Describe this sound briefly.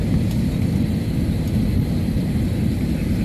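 Steady low rumble of engine and airflow noise inside the passenger cabin of a Boeing 737 on final approach, with a faint steady hum.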